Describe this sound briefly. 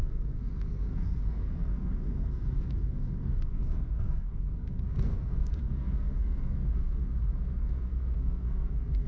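Steady low rumble of a car driving, engine and road noise.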